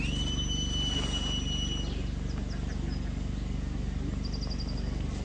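A long whistle that rises at the start and then holds one steady high pitch for about two seconds, and a short rapid trill of high whistle notes near the end, over a steady low hum.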